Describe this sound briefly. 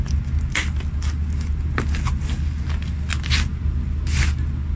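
Pumpkin flesh and seeds crushed under hard-soled loafers: irregular wet crunches and crackles.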